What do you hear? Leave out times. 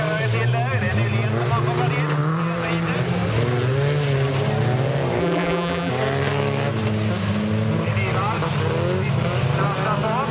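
Engines of several folkrace cars, old saloons, running hard together as the pack circles a dirt track, their pitches rising and falling over one another with throttle and gear changes.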